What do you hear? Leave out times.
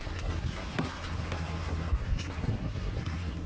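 Jet ski engine running steadily at slow trolling speed, a low even hum with wind and water noise over it and a few sharp knocks.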